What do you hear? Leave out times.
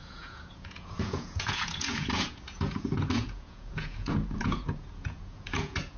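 Irregular small clicks and taps of wire, plastic pegs and pliers on a plastic pegboard jig as a bent-wire shape is worked loose and lifted off the pegs.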